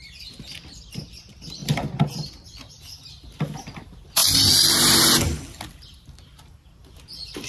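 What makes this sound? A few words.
pressure washer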